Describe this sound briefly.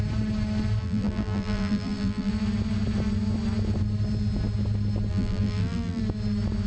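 DJI F450 quadcopter's four electric motors and propellers, loud and close from the camera on the frame.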